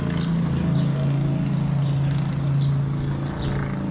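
Steady low motor hum with a few short, faint, high chirps scattered through it.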